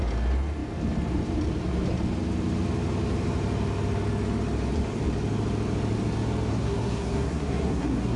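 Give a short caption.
Divco milk truck's engine running while driving, heard from inside the cab with the door open. The engine note changes pitch a few times, with road and wind noise underneath.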